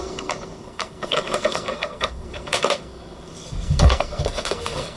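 Irregular light clicks, taps and rustling as hands handle a foam RC glider fuselage and its clear plastic canopy, with a dull low bump about four seconds in.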